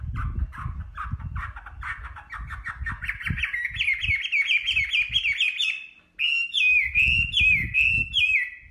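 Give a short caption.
Chinese hwamei (Garrulax canorus) singing.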